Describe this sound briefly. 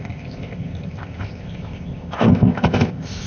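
Snail shells clattering and clicking against each other in water as snails are washed.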